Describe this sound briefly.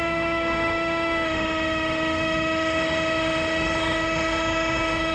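Electric motor and propeller of an S800 FPV model aircraft whining in flight, heard from its onboard camera over a steady rush of air.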